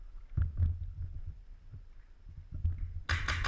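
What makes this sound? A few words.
airsoft gun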